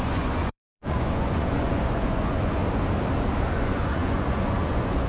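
Steady rush of pumped water sheeting up the slope of a FlowRider surf simulator, heard as a loud, even roar of water. The sound cuts out completely for a moment about a second in, then resumes unchanged.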